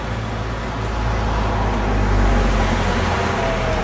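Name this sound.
traffic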